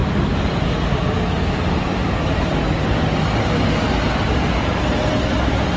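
Steady city traffic on a busy roundabout: car and bus engines running and tyres rolling past, with a car passing close by at the start.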